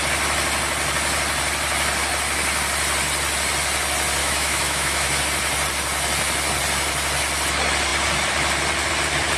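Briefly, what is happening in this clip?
Band sawmill running steadily: the drive motor's even hum under the hiss of the band blade sawing a trembesi (rain tree) slab.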